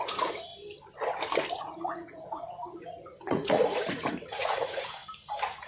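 Water splashing and sloshing in several short, irregular bursts as a submersible pond pump is rinsed by hand in water.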